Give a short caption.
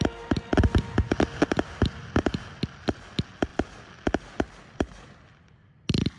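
Aerial firework shells bursting overhead.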